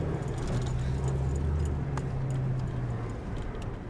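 Inside a car moving slowly over a rough, debris-strewn street: a steady low engine and road hum, with scattered light rattling clicks like keys jangling.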